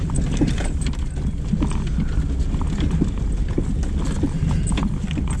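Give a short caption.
Off-road vehicle crawling over a rough dirt trail: a steady low engine rumble under an irregular run of knocks and rattles as it bounces over the ruts, with branches scraping along its sides.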